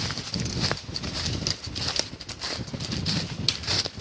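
Footsteps crunching and rustling through deep dry fallen leaves at a steady walking pace, about two steps a second.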